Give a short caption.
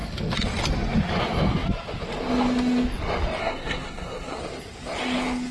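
Mountain bike riding over a rough dirt trail: sharp clicks and rattles from the bike over bumps, a low rumble underneath, and four short steady hums.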